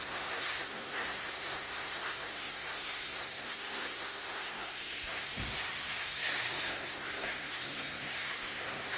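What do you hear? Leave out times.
Steady hiss of water spraying from a hose wand onto a car.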